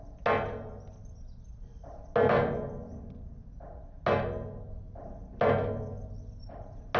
Utena, Lithuania. drops in rainwater pipe
a drizzle is over and drops of water falling in a long rainwater pipe. recorded with two omnis and contact mic
9 July 2018, 18:50